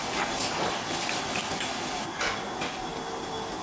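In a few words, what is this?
food handling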